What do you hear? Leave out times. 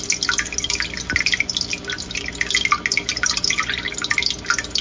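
Water from a turtle-tank filter trickling and splashing into the tank: a steady, dense patter of drips with a low hum underneath.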